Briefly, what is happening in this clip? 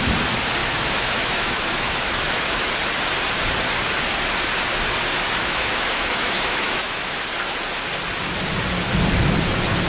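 Steady rain hiss.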